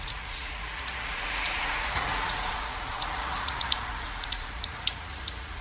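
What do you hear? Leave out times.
A cat lapping water from a thin stream at a tap: a long run of small wet clicks from its tongue, over a steady low rumble.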